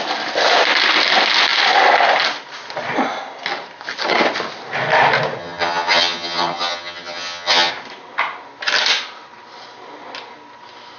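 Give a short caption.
Small metal hardware clinking and rattling as a hand rummages through a loose pile of bolts and parts to pick out bolts. Irregular clusters of clicks with quiet gaps between them.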